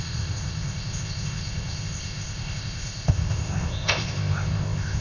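Insects, crickets or cicadas, chirping steadily in a high, rapidly pulsing trill over a constant low hum, with one sharp click about four seconds in.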